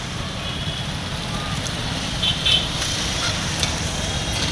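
Road traffic going by: a steady low rumble, with a few short high-pitched beeps about halfway through.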